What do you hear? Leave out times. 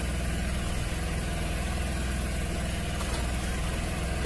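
A fishing boat's engine running steadily, a loud, even hum that does not rise or fall.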